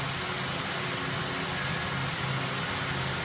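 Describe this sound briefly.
LB-2000 two-ply yarn twisting machine running: a steady hiss with a low hum under it, as its drums wind twisted yarn onto packages.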